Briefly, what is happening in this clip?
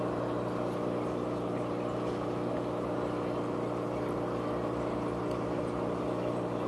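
Aquarium pump running: a steady low electric hum with a soft rushing hiss over it.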